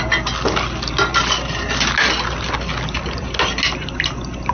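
Kitchenware clatter: scattered clinks and knocks of pots and dishes, the loudest a sharp knock about two seconds in.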